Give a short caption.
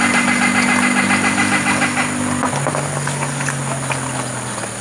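A motor engine running steadily in the background with a fast, even pulsing.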